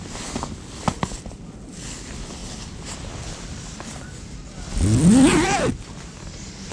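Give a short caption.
Footsteps and rustling on snowy ice and inside a fabric ice-fishing shelter: scattered knocks and fabric or zipper-like scrapes.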